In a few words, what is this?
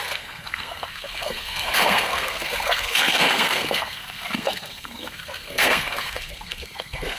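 water splashing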